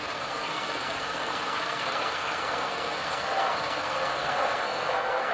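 Utility lift truck's engine idling steadily.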